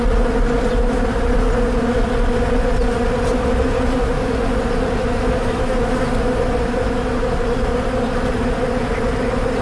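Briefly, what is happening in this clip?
Bees buzzing.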